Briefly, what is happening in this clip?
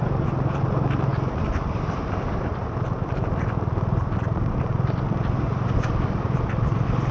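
Motorbike engine running at a steady pitch while riding through heavy rain, under a constant wash of rain and wet-road noise, with frequent sharp ticks of raindrops hitting the camera.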